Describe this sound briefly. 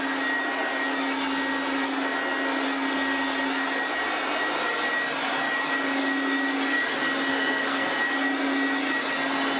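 A 1990s Goblin Laser 2500 Plus upright vacuum cleaner running while it is pushed over carpet: a steady rush of air under a steady high motor whine and a lower hum, growing slightly louder over the stretch.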